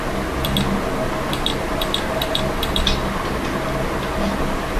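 Computer mouse clicking: a series of faint, short clicks, some in quick pairs, over a faint steady low hum.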